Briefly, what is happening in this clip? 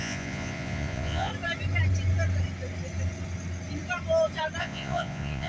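A car being driven, heard from inside the cabin: a steady low rumble of engine and tyre noise.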